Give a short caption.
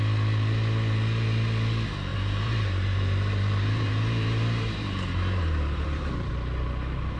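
Motorcycle engine running as it is ridden, heard from on the bike.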